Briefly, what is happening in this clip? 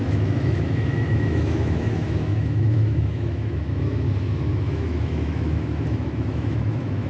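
A steady low engine-like drone that runs on unchanged, with a few faint light clicks over it.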